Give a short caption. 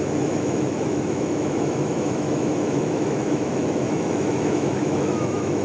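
Steady cabin noise of an airliner in flight: engine drone and rushing air, with a constant low hum and a faint high whine.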